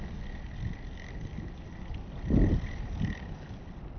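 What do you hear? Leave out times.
Wind buffeting the microphone in a steady low rumble.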